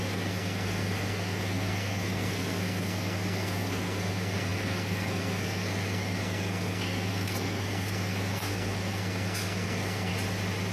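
Steady low mechanical hum of a running kitchen machine, with a few faint clicks in the second half as a chef's knife trims beef tenderloin on a plastic cutting board.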